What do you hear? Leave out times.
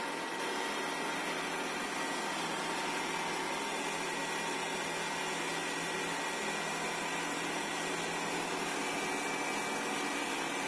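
Computerized quilting machine running as its needle head stitches a pattern into a wool quilt.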